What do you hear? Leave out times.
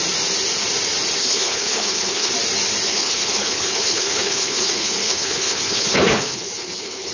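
Steady hiss of steam on the footplate of a steam locomotive.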